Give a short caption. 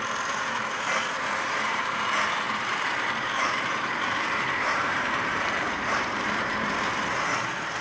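Lionel LionChief James O-gauge electric model locomotive running steadily around the track, its motor and wheels giving a steady whirring rumble.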